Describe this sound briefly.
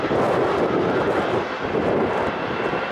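The GE90 jet engines of a Boeing 777-300ER running at takeoff power on departure: a loud, steady jet noise.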